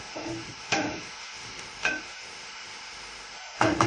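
Onions frying in hot oil in a pan, a steady low sizzle, with a metal utensil knocking against the pan: single knocks about one and two seconds in, then a quick run of knocks near the end.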